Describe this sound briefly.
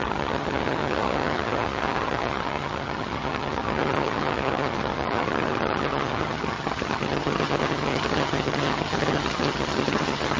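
Heavy rain pouring down steadily on a yard and a concrete driveway.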